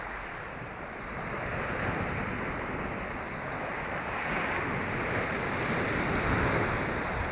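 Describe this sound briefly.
Black Sea surf breaking on a pebble beach.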